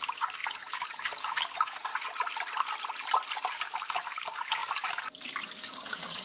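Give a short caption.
Rice grains being swished and rubbed by hand in water in a glass bowl, a dense grainy crackle.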